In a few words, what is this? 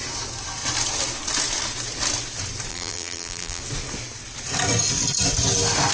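plastic bag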